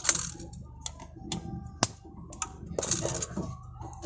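Plastic clicks and rattles from a Mitsubishi Adventure side mirror's folding mechanism worked by hand as its coil spring is set under tension: about six sharp clicks, the sharpest about two seconds in, with short rattling bursts near the start and about three seconds in.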